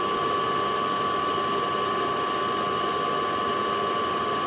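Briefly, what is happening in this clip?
3 HP Lancashire three-phase 415 V motor, running on single-phase 230 V through a capacitor, slowly winding up to speed.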